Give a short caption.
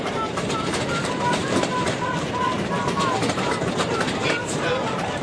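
Passenger cars of a 5/12-scale ride-on railroad rolling past, their wheels making a steady run of clicks on the track. Riders' voices are heard over it.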